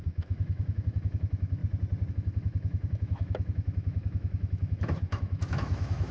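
Engine of a Ranger side-by-side utility vehicle running with a rapid low throb as it drives off through tall weeds, setting in abruptly at the start. A few short clatters come past the middle.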